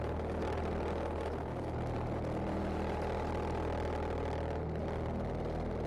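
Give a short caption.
Cessna 172's piston engine and propeller running.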